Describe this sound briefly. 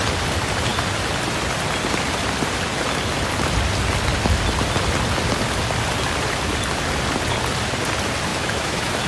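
Heavy rain falling steadily on leaves, an even, unbroken hiss.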